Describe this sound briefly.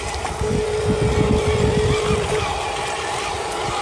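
Electric drive motor and gearbox of a Huina radio-controlled dump truck whining in repeated short spells as it is driven on and off the throttle, over an uneven low rumble.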